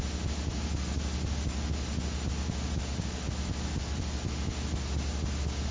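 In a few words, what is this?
electrical hum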